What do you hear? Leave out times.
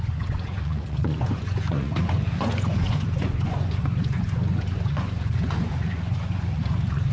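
Steady low rumble on the microphone from a small boat on the water, with scattered light knocks and ticks as a trotline is pulled up by hand over the side.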